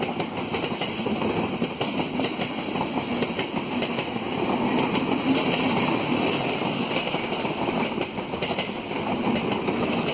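Coaches of an AC express train rolling past at speed: a steady rumble with wheels clattering over the rail joints.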